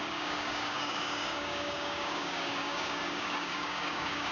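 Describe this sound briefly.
Heavy diesel engines of a hydraulic mining excavator and a large mining haul truck running under load, a loud steady drone with a few held tones.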